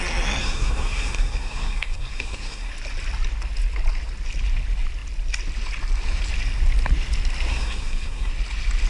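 Wind rumbling on an action camera's microphone over water splashing and sloshing beside a plastic sit-on-top kayak. A sharp knock comes about two seconds in, followed later by a few fainter clicks.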